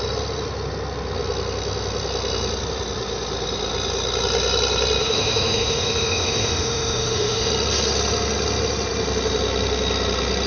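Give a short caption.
Cat 623 elevating scrapers and a track dozer working close by: heavy diesel engines running under load, with a high metallic squeal over them.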